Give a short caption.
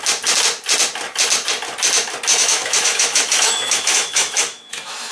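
Smith-Corona Coronet Electric 12 electric typewriter typing at a fast, steady pace, rapid key strikes with a few short pauses, over the steady hum of its motor.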